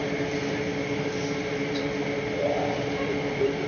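Steady electrical hum and fan hiss inside a Lille Metro VAL208 car standing still, with constant droning tones and no rolling noise.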